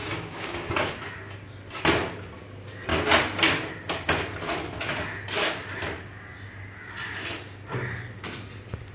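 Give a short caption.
A computer power supply unit being handled and seated into a steel desktop case: scattered metal knocks, clicks and scrapes.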